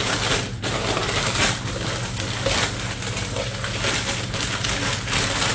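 Newspaper packing crumpling and rustling as it is pulled off a ceramic cookie jar by hand: a dense, continuous run of crackles with a brief lull about half a second in.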